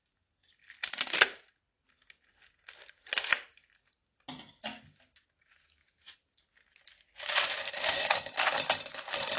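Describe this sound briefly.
Clear plastic piping bags crinkling as they are handled and squeezed, with small plastic beads spilling out of them onto slime. It starts with a few short crinkles.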